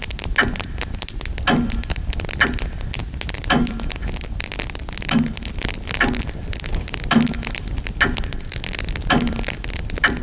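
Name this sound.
ticking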